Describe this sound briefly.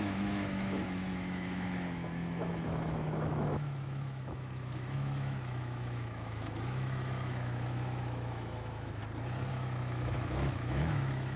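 Kawasaki ATV engine running under way on a trail.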